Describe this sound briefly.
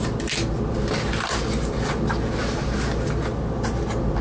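Cardboard record mailer being handled and opened by hand.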